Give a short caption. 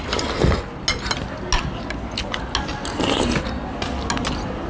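Metal spoons and forks clinking and scraping on ceramic plates while eating noodles, a run of quick, irregular clicks and scrapes.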